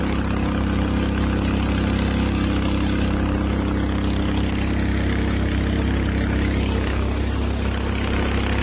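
Ride-on lawn tractor's engine running at a steady speed while mulching grass.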